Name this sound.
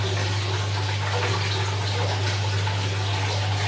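pouring water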